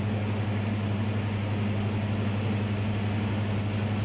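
A steady low hum, one deep tone with a second an octave above, unchanging throughout, as from a running electric motor or appliance.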